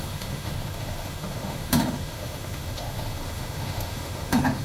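Spinach pakoras frying in mustard oil in a metal kadhai: a faint, steady sizzle with small crackles as a slotted spoon turns them. The spoon clinks against the pan twice, about two seconds in and near the end.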